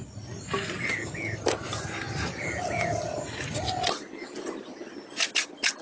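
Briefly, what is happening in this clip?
Birds calling, a short note repeated over and over with some higher chirps, while bamboo poles knock sharply against each other as they are handled and laid out.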